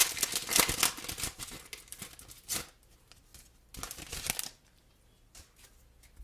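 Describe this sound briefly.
Foil Pokémon booster-pack wrapper being torn open and crinkled by hand.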